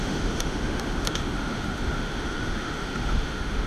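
Steady wash of small waves breaking on a sandy beach, mixed with wind buffeting the microphone, with a couple of sharp clicks in the first second and a half.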